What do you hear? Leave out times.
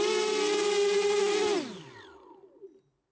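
Mini quadcopter's electric motors and propellers spinning up to a steady whine with a few close pitches beating against each other, heard from the GoPro on its nose.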